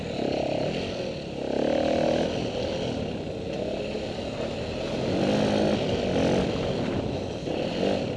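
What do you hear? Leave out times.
Dirt bike engine running, its pitch rising and falling again and again as the throttle is opened and closed, heard from a helmet-mounted camera.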